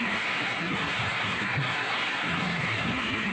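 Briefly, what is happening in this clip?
Heavy rain pouring steadily, with an irregular low rumble underneath.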